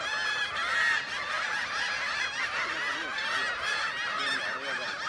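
A flock of gulls calling over one another: a dense chorus of short rising-and-falling cries, many at once.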